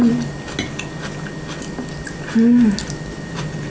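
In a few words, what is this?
person eating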